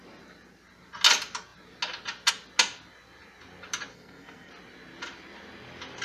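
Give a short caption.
Sharp metallic clicks and clinks of a wrench and fittings being worked at a washing machine's sheet-metal mounting plate around the agitator shaft.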